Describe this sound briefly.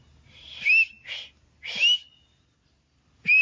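A man whistling with his fingers at his lips.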